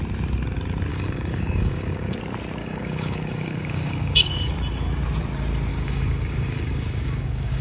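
Steady low drone of a distant engine, with one short, sharp high chirp about four seconds in.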